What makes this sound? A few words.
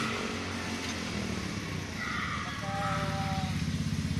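engine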